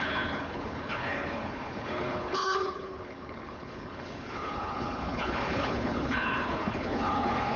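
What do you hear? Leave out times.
Emergency vehicle sirens and horns over road traffic.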